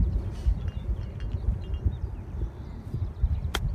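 Wind rumbling on the microphone, with one sharp click near the end as a golf club strikes the ball on a 50-yard pitch shot.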